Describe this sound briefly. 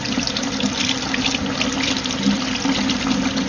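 Water running from a tap into an operating-room sink.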